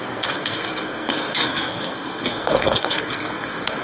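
Several separate sharp clicks and clinks of power cables and plug connectors being handled.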